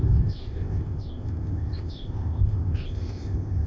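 Small birds chirping: a few short, falling high chirps about once a second, over a low steady rumble.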